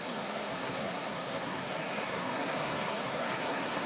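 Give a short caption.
Surf washing and breaking in the shallows on a sandy beach: a steady rushing that swells and eases slowly.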